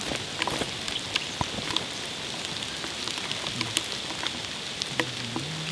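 Steady light pattering and crackling of rain or drips on forest leaf litter, with many small irregular ticks, and footsteps on the leaves as two people walk off along the path.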